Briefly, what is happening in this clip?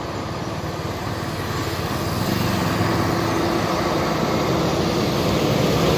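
Road traffic.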